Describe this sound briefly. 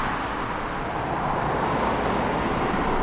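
Jet airliner engines on low final approach.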